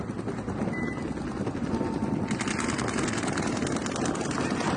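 Paintball markers firing in rapid, overlapping strings of shots. It thickens into a dense, fast crackle about two seconds in.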